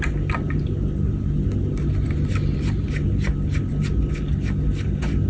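Precision screwdriver turning out a small screw from a camera circuit board: faint, irregular little clicks and ticks as the driver works the screw.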